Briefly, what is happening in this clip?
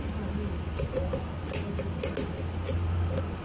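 A steel hook pick clicking against the pin tumblers of a brass mortise lock cylinder held under tension: light, irregular clicks, about eight in all, over a faint low hum. The picker is struggling to get the pick under the security pins.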